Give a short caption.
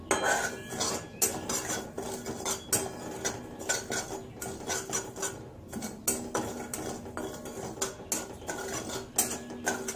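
Flat steel spatula scraping and clinking against a stainless steel kadai, stirring poppy seeds as they dry-roast without oil, with the pan ringing after the strokes.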